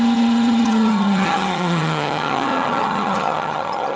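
Jointer's three-knife cutterhead running up to speed with a steady whine; about a second in it is switched off and the whine falls steadily in pitch as the cutterhead coasts down.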